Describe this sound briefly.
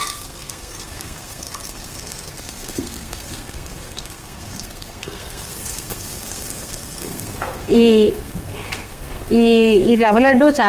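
Raisins sizzling in hot fat in a frying pan.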